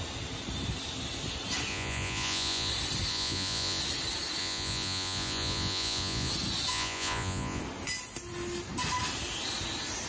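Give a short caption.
Fiber laser cutter cutting 15 mm steel plate: a steady hiss from the cut.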